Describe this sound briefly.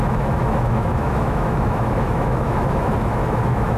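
Steady road and engine rumble of a moving car, heard from inside the cabin.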